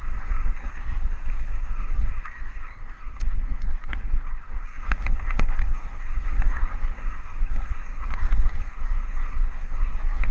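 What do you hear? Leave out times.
Wind buffeting an action camera's microphone on a Rocky Mountain Altitude mountain bike riding a rough dirt singletrack, as a heavy rumble.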